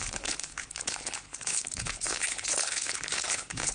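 Foil booster-pack wrapper of a trading card game crinkling and crackling as it is torn open and handled. The crackling is dense and continuous, dying away near the end.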